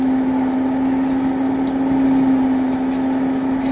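A steady low hum on one tone with a haze of room noise, the kind of drone an appliance or fan gives off in a small room. Faint light clicks come about one and a half and three and a half seconds in, as a plastic sauce cup is handled.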